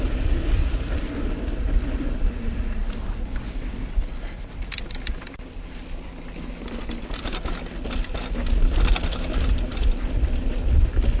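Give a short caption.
Mountain bike riding dirt singletrack: tyres rumbling over the trail and wind on a helmet- or bike-mounted action camera, with a steady mechanical buzz and clicks and rattles from the bike over bumps. The buzz and fast ticking fit the rear freehub spinning while coasting.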